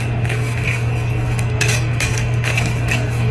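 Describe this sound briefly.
An oracle card deck being shuffled by hand, the cards passed from one hand to the other with irregular light flicks and slaps, over a steady low hum.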